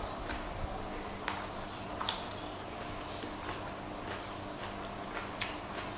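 Close-up eating sounds: chewing a hand-fed mouthful of rice and sambal, with irregular soft mouth clicks and smacks, over a steady low hum.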